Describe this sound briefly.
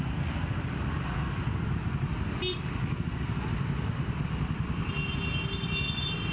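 A group of motorcycles and scooters riding slowly together, their engines rumbling steadily.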